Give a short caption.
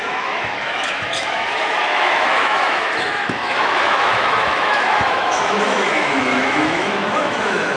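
A basketball being dribbled on a hardwood gym floor amid the chatter and shouts of a crowd in a large, echoing gym.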